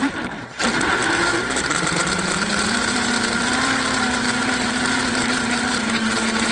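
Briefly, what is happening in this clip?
Eachine Wizard X220 racing quadcopter's brushless motors and propellers buzzing loud and steady, heard from on board. The pitch drifts up and down as the throttle changes.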